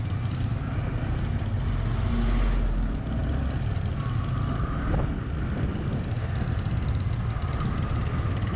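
Yamaha R15 V3 motorcycle under way, its single-cylinder engine running steadily with wind noise over the microphone; the engine swells briefly about two and a half seconds in.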